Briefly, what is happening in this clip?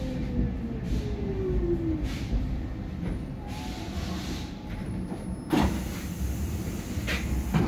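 Stockholm metro C14 car slowing into a station: a low running rumble with a falling whine as it brakes. As it comes to a stop there is a loud hiss of air and a couple of knocks.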